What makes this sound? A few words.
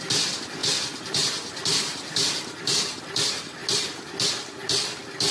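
punch press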